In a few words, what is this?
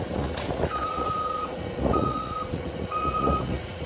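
reversing alarm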